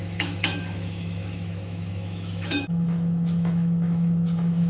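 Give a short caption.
A slotted metal spoon clinks a few times against a steel kadhai as crisp French fries are lifted from the hot oil, over a faint hiss of frying and a steady low hum.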